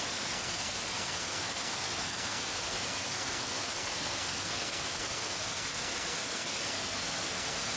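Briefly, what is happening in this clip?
The Hinterrhein waterfall in the Roffla gorge pouring down at close range, heard from behind the falling curtain of water as a steady, unbroken rush.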